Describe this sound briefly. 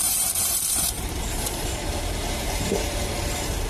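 Electric arc welding: the arc crackles and sizzles steadily while a tack weld is laid on the pipe fit-up joint.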